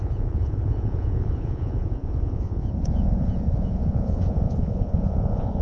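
Wind buffeting the microphone, heard as a steady low rumble that grows a little heavier about three seconds in.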